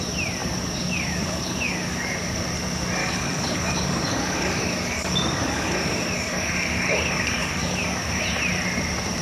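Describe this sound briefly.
Outdoor natural ambience: a steady high-pitched insect drone, with songbirds giving series of short, falling call notes and quick note clusters throughout.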